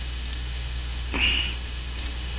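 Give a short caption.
Computer mouse buttons clicking, several times in quick pairs like double-clicks, over a low steady electrical hum.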